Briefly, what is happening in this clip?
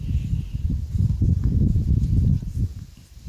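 Tassimo pod machine running its brewing cycle.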